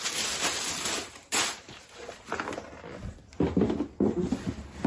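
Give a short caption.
Tissue paper crinkling and rustling in long bursts as it is pulled out of a shoebox and off a pair of suede sneakers.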